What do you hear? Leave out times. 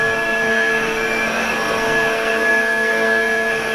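Large diesel generator set running: a loud, steady machine drone with a high-pitched whine on top.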